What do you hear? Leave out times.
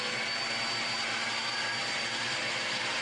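Upright bagless vacuum cleaner starting up and running steadily with a high whine.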